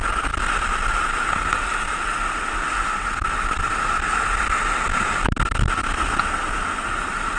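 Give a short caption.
Whitewater rapids rushing steadily around a kayak, with the paddle blades splashing through the water.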